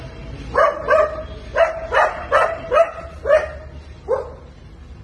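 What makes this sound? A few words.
dog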